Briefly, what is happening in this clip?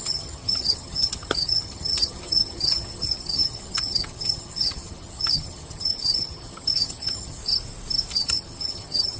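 Crickets chirping at night.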